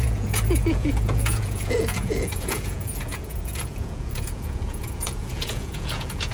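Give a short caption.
Inside the cab of an old four-wheel drive driving on a rough bush track.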